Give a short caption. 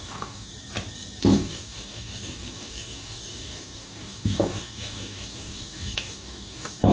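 Scattered knocks and light clatter of kitchen things being handled on a wooden board while food is prepared.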